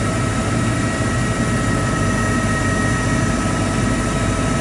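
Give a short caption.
Helicopter in flight heard from inside the cabin: a loud, steady drone of engine and rotor with a constant high whine over it.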